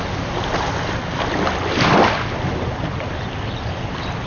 六塊厝漁港, Tamsui Dist., New Taipei City - Small fishing pier
Sound of the waves, Small fishing pier
Zoom H2n MS+XY
New Taipei City, Tamsui District, 16 April 2016